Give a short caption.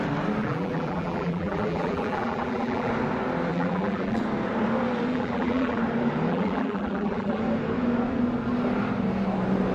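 A pack of street stock race cars running hard on a dirt speedway oval, several engines together, their pitch dipping and rising again as the cars lift for the turns and accelerate out of them.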